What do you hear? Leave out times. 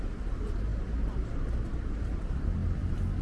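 Street ambience: a steady low rumble of road traffic from the multi-lane road alongside, with a few faint ticks over it.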